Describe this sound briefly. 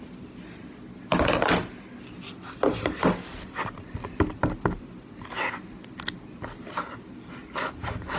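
Blue glitter slime being squished, poked and pulled by fingers in a plastic tub, giving irregular sharp clicks and short squelchy pops.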